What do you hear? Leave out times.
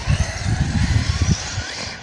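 Electric motor of a Maverick Strada short course RC truck whining up and down in pitch as it is driven over rough concrete, with tyre and gravel noise.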